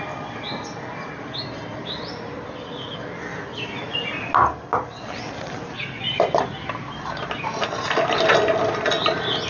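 A stainless steel bowl clanks sharply once, about halfway through, and then clinks a few times. Near the end comes a rustling patter as pomegranate arils are poured from the bowl into a mixer jar. Faint bird chirps sound in the background early on.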